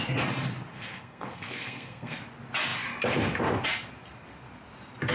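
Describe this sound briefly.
Metal hand tools clattering and clinking as a tool-chest drawer is rummaged through and sockets are picked out and handled, in several bursts with a few short metallic rings.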